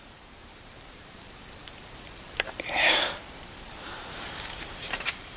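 Charcoal fire grilling a whole Biwa trout in a wire basket: a low, steady hiss of the coals with scattered sharp crackles and pops, and a brief louder rush about three seconds in.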